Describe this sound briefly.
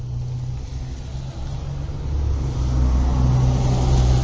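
A car engine running close by.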